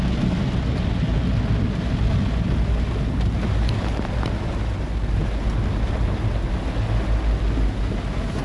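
Rain and road noise inside a moving car: a steady low rumble with an even hiss of rain on the body and glass, and a few faint ticks of drops.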